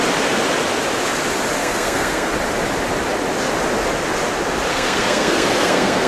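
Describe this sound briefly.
Sea surf breaking and washing up the beach.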